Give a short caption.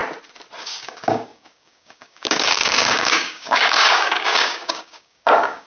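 A deck of tarot cards being shuffled by hand.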